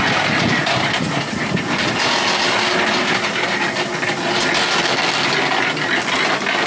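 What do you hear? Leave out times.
Sugarcane juice mill (moenda) running: metal gears and rollers rattling and grinding steadily, with about six louder crunching stretches as cane stalks are pressed through the rollers.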